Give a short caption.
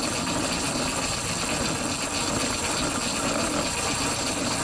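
Small experimental vehicle running under way, heard from on board: a steady mechanical drone mixed with noise.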